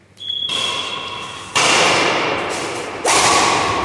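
Badminton racquets striking a shuttlecock in a rally: a serve, then two louder hits about a second and a half apart. Each hit is a sharp crack that rings on with a long echo in a large hall.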